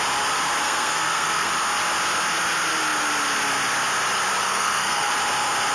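Steady rush of wind on the microphone of a motorcycle at racing speed, with the bike's engine running underneath and its pitch shifting slightly near the middle.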